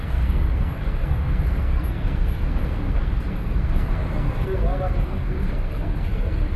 Gengsheng Rd., Taitung City - At the roadside
Traffic Sound, Tourists, Binaural recordings, Zoom H4n+ Soundman OKM II ( SoundMap2014016 -1)